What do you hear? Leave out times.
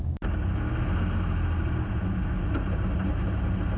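Jimco Class 1 desert race car's engine running steadily at low speed, heard from the car's own onboard camera as it creeps along in a line of off-road vehicles.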